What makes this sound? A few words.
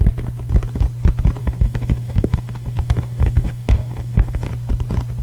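mortar and pestle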